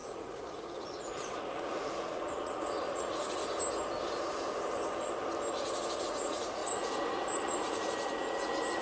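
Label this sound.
model train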